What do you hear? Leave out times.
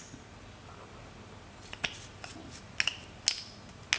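Plastic lip gloss tubes clicking and clacking as they are handled and uncapped and their applicator wands drawn out. Scattered sharp clicks.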